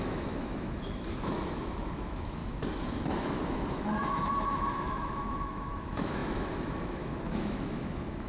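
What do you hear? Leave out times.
A steady low rumble.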